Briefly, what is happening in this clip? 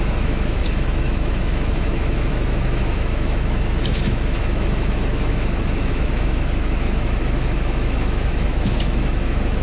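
A fishing boat's engine running at a steady drone.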